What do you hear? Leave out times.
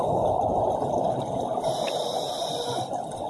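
Muffled underwater rush of strong current against a sealed action-camera housing, with scattered sharp clicks and a few brief bursts of bubbling.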